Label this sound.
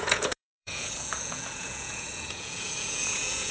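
toy train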